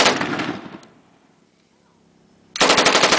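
Tripod-mounted PKM belt-fed machine gun (7.62×54mmR) firing two short bursts of about six or seven rounds each. The first burst comes right at the start and echoes away over about a second. The second starts about two and a half seconds in.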